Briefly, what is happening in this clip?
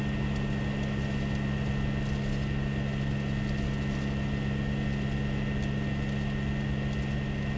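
Steady hum of a car driving on a snow-covered road, heard from inside the cabin: engine drone and tyre noise.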